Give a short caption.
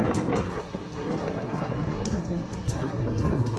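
Rain falling steadily.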